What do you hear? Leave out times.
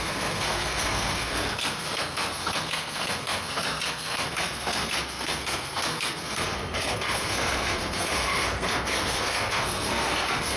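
Weaving looms making Banarasi saree fabric clatter steadily.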